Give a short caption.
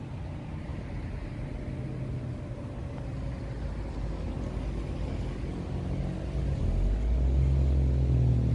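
City street traffic running steadily.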